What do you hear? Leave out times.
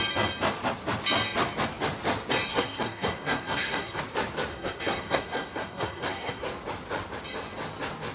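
Narrow-gauge ten-wheeler (4-6-0) steam locomotive No. 12 chuffing as it works a passenger train, its exhaust beats coming quick and even.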